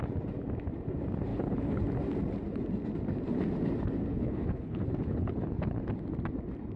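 Steam-hauled passenger train running, heard from an open carriage window: a steady rumble of the carriages on the rails with wind rushing over the microphone.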